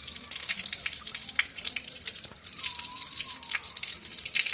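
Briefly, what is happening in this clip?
Water running from an outdoor tap and splashing over a live tilapia held in the stream, with a steady rush and many small spattering drips.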